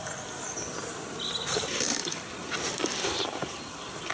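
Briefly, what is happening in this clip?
Tableware clinking and tapping at an outdoor meal.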